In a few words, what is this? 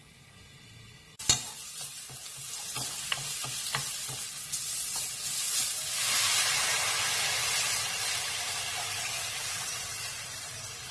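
frying pan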